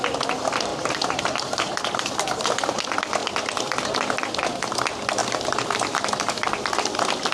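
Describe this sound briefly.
Marching footsteps of a parade column passing, mixed with spectators clapping in dense quick claps and crowd voices.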